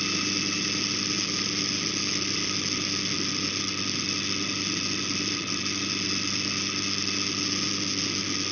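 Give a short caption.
Vehicle engine running at a steady cruising speed, with wind and road noise.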